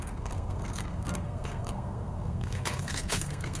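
Scattered light clicks and rattles, bunched near the start and again about three seconds in, over a low steady hum.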